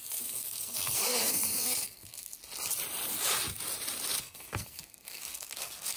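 Clear plastic protective film rustling and crinkling as it is peeled off a solar panel and bunched up by hand, in two long swishing spells with a few sharp crackles between.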